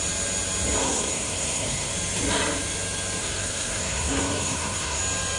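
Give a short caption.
Steam locomotive Sierra Railway No. 3, a 4-6-0 ten-wheeler, standing under steam.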